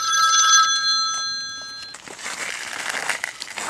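A phone ringing: a chord of several steady high tones that pulses and stops about two seconds in. A crackly, hissing rustle follows.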